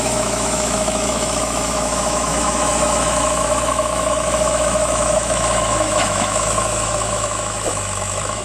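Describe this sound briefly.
JCB 3DX backhoe loader's diesel engine running under working load as the loader bucket digs and carries soil, its pitch shifting a little with throttle.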